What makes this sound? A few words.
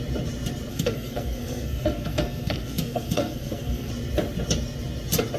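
kitchen utensils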